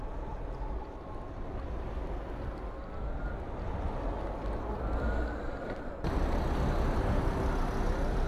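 Wind and road noise while riding a small electric motorbike, with the motor's faint whine rising in pitch several times as it pulls away. About six seconds in, the noise turns abruptly brighter and hissier.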